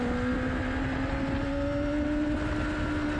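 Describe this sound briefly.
Inline-four superbike engine running hard, its pitch climbing and falling with throttle and gear changes, over a steady rush of wind.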